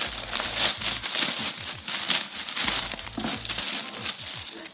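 Crinkling and rustling of plastic or paper packaging being handled, as a newly bought item is unwrapped, with a low hum that comes and goes.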